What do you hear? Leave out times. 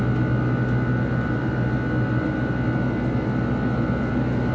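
Boeing 747 cabin noise during climb-out: a steady, loud drone of the jet engines and rushing air, with a low hum and a few higher humming tones held steady throughout.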